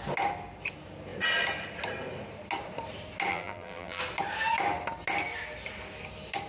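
Hammer striking a metal punch held against the differential gear hub of a Nichiyu FBR18 reach truck. About a dozen sharp metallic strikes at irregular intervals, each with a short ring.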